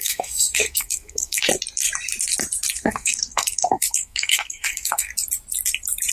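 Cat eating raw meat off a wooden stick, heard close up: irregular wet licking, chewing and smacking clicks, several a second.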